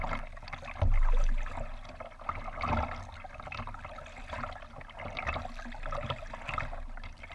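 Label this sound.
water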